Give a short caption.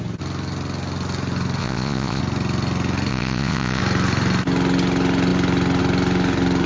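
Hayter Harrier 48 petrol roller lawn mower running steadily while cutting grass.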